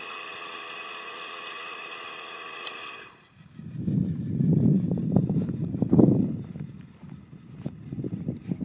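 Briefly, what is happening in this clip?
Nitro-engined RC helicopter (T-Rex 700N) engine idling with its rotor spinning through an autorotation descent and after touchdown.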